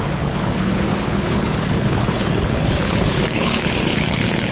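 Old Mercedes-Benz truck's diesel engine running steadily as it drives off, with motorcycle engines joining in about three and a half seconds in.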